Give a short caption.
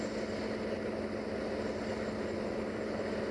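Train running, heard from a carriage window: steady rumble and rattle of wheels on the track with a low engine drone.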